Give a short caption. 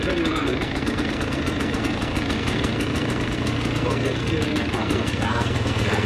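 Trail motorcycle's engine running on the move, its pitch shifting with throttle and gear changes.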